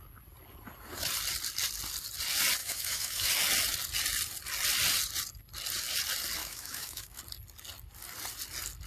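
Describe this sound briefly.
Irregular rustling and crunching as a macaque handles and bites a papaya in the grass, over a steady low rumble.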